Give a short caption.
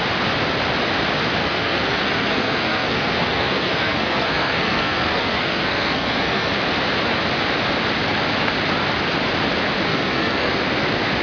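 Loud, steady rush of fast-flowing water.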